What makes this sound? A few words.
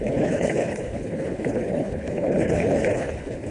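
skis on snow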